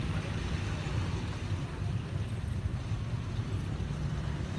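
Hot oil sizzling in a wok as egg fries and is rolled onto a bamboo skewer, over a steady low rumble.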